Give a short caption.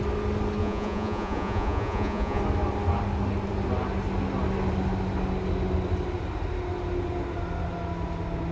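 Running sound of a Seibu 2000 series electric train, heard inside the car directly over the line breaker. A steady rumble of wheels on rail runs under several whining tones from the motors and gears, which fall steadily in pitch as the train slows.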